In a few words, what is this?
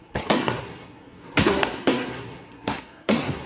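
fireworks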